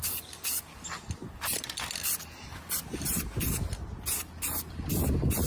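Aerosol spray paint can hissing in short, evenly spaced bursts, about two to three a second, as black paint goes on in a light coat. Near the end a loud low rumble of wind on the microphone comes in.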